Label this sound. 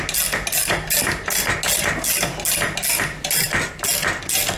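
ratchet wrench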